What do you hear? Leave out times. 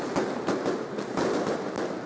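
Aerial fireworks display: a continuous barrage of bangs and crackling, shells bursting irregularly and overlapping with no pause.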